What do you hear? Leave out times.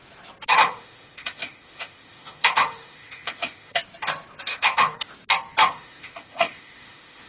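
Irregular sharp clicks and short scratchy strokes from marking out an ash bowl on a stopped lathe: a pencil drawn along the tool rest across the rim while the bowl is stepped round on the lathe's 24-position indexing plate.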